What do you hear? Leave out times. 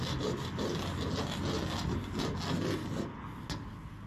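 Correction pen tip rubbing and scraping across a painted wall as tags are drawn, over outdoor background noise. A steady low engine-like hum sits under the last part.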